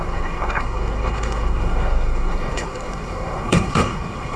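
Pot of nearly cooked rice simmering on a gas burner with a low, steady sound, then two sharp clicks close together near the end as a steel spatula knocks against the pot.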